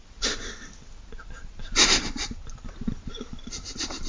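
Suppressed, breathy laughter: short puffs of breath, a louder one about two seconds in and a quick run of them near the end.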